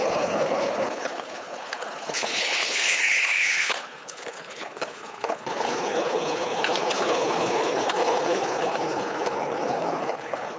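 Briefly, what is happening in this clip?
Skateboard wheels rolling steadily over wet concrete, with small clicks from seams and cracks.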